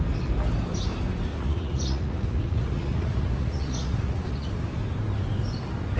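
Outdoor street ambience: a steady low rumble with faint, short bird chirps every second or so.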